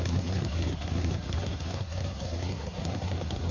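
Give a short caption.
Stock Honda CB750's air-cooled inline-four idling through its original exhaust with open baffles.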